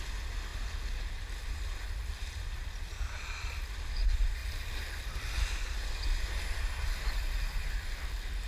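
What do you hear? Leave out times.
Surf washing and breaking over shoreline rocks, under a heavy low rumble of wind on the microphone.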